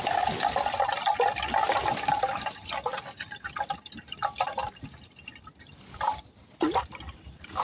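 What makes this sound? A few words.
pouring water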